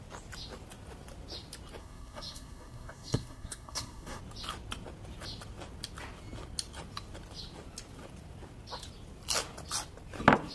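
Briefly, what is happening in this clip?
Close eating sounds: a person chewing and crunching raw vegetables.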